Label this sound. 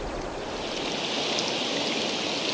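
water stream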